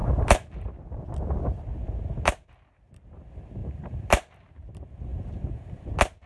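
Four shots from an Imperial Metals .22 Short pocket revolver, sharp small-calibre pops about two seconds apart.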